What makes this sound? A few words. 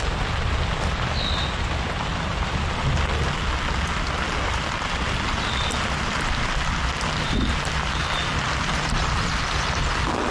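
rain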